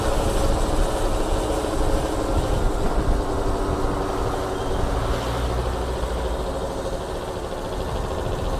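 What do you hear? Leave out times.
Gilera Stalker 50 cc two-stroke twist-and-go scooter engine heard from the rider's seat.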